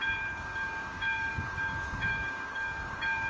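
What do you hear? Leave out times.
Railway level-crossing warning bell ringing: a steady tone struck over and over at an even pace, signalling that a train is approaching.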